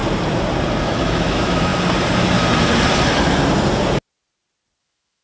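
Vehicles running nearby, a steady loud noise that cuts off suddenly about four seconds in.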